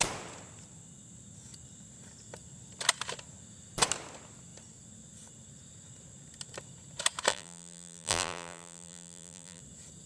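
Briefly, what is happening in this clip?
Plastic toy blaster being fired repeatedly.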